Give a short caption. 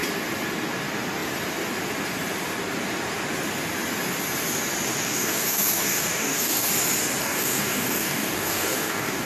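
Steady running noise of a UV roller coating line: coating rollers, conveyors and fans, with a steady hum and a faint whine.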